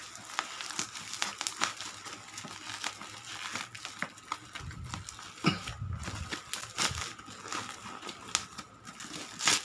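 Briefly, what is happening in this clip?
Black plastic parcel wrapping crinkling and tearing as it is pulled off a cardboard box by hand.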